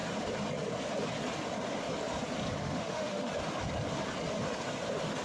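Mountain stream rushing over boulders and splashing down a small cascade into a pool, a steady, even rush of water.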